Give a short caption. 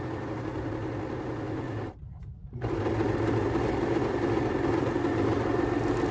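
Overlock serger running at speed, stitching and trimming the edge of the fabric with its cutter.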